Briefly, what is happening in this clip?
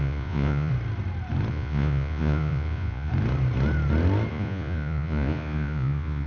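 Honda CM125 Custom's air-cooled parallel-twin engine.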